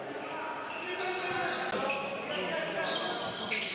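Live sound of an indoor basketball game: the ball bouncing on the court among players' voices and shouts, echoing in the gym hall.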